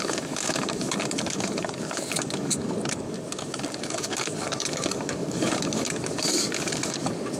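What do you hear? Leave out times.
Scattered light clicks and taps at an irregular pace.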